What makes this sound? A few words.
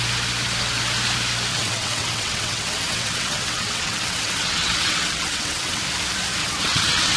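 waterfall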